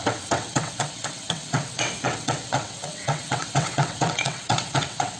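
Ginger and garlic being pounded with a pestle in a mortar: steady knocks, about four a second.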